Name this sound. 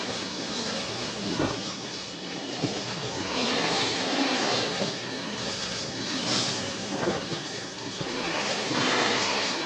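freight train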